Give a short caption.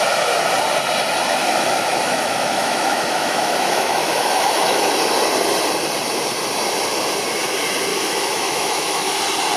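Red Bull aerobatic helicopter, an MBB Bo 105, flying its display: a continuous rotor and turbine noise that holds fairly steady in level.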